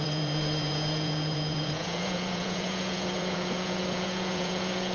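48 V Quiet Cut spindle motor on a CNC router running free, not cutting, with a steady hum. About two seconds in its pitch steps up a little as it is brought to 10,000 RPM, the top speed that the TinyG controller allows.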